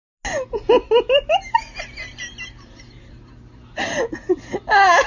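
A person laughing in quick repeated bursts that fade away, then laughing loudly again near the end.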